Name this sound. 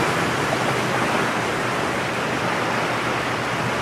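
rushing noise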